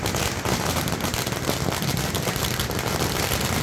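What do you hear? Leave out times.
Firecrackers in a burning Ravana effigy going off in a dense, continuous crackle of rapid small bangs.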